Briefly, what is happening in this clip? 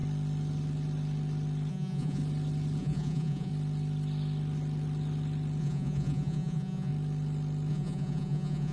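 Hot-air SMD rework blower running steadily, blowing hot air onto a phone board to melt the solder and glue holding the display: a constant hum with a strong low tone.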